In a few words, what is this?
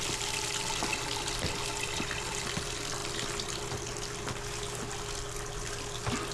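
running water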